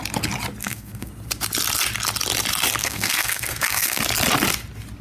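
Foil wrapper of a trading card pack crinkling and tearing as the pack is pulled from the box and opened, from about one and a half seconds in until near the end.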